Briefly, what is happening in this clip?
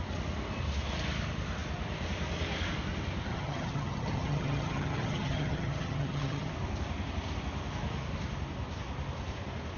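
Wind buffeting the microphone: a steady, fluttering low rumble over outdoor street noise.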